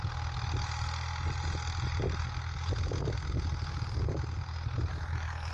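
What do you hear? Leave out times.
Engine running steadily at a constant speed, a low hum with scattered knocks and rattles.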